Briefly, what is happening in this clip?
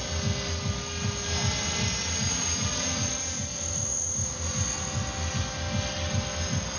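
Radio-controlled model helicopter flying: a steady high-pitched whine over a rhythmic low pulsing from the rotor.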